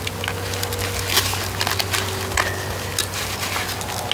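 Side-cutter snips cutting through a small metal tent eyelet, giving a series of sharp, irregular clicks as the eyelet is nipped apart.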